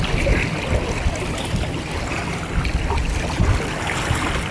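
Seaside ambience: water washing gently against the rocks of a breakwater, with wind rumbling irregularly on the microphone.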